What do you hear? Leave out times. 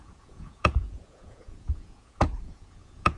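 Computer mouse clicking, about eight sharp clicks at uneven intervals.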